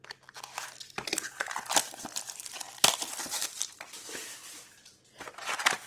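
Plastic wrapping on a sealed box of hockey cards crinkling and tearing as it is cut and pulled open, with irregular small crackles and clicks.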